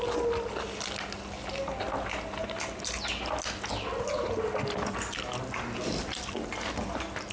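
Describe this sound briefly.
Two people eating watery panta bhat by hand from steel plates: chewing and crunching, wet mixing of the soaked rice, and many light clicks of fingers and food against the plates.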